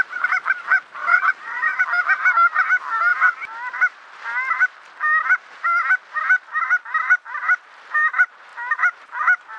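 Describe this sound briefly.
Geese honking.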